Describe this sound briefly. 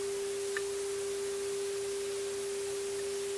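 Steady, unbroken single-pitched test tone: a signal generator's audio modulation reproduced by a Marconi 201A tube radio while its IF trimmers are peaked during alignment.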